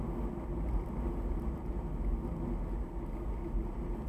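Steady road and engine noise inside a moving car's cabin, a continuous low rumble.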